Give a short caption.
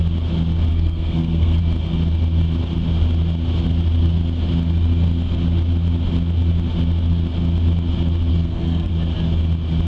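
Cabin noise of a de Havilland Canada DHC-6 Twin Otter in flight: its turboprop engines and propellers give a loud, steady low drone with a higher whine above it.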